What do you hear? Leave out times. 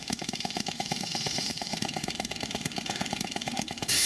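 Small antique gasoline engines running with a fast, even popping exhaust.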